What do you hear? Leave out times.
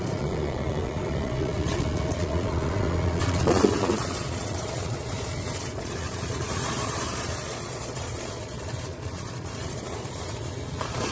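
Vacuum cleaner running over carpet, its motor steady while a chunky debris mix rattles up through it. It swells louder a few times as it is pushed through the debris.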